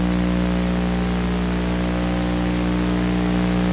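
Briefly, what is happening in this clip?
Steady electrical hum with a stack of buzzing overtones under a constant hiss, unchanging throughout.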